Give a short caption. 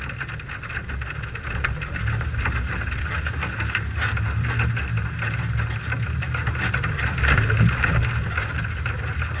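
Toyota 4Runner's engine running at low speed over rough dirt, with wind rumbling on a hood-mounted microphone. A few sharp knocks and thumps come through as the truck crosses the ruts and jumps.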